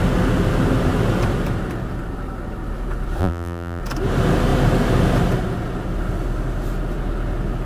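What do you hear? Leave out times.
Lada Kalina's four-cylinder petrol engine idling from cold in hard frost, heard from inside the cabin.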